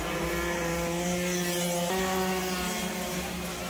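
Engines of 48cc racing motorcycles running hard down the track. The pitch climbs and then drops suddenly about two seconds in before climbing again.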